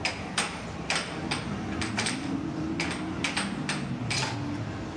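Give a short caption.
Air hockey puck and mallets on a Dynamo Fire Storm air hockey table: a fast rally of sharp plastic clacks as the puck is struck back and forth and glances off the rails.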